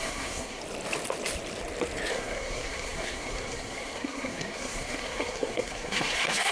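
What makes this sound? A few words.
ambience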